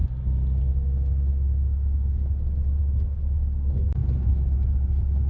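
Passenger van driving along, heard from inside the cabin: a steady low road and engine rumble, with a faint click about three and a half seconds in.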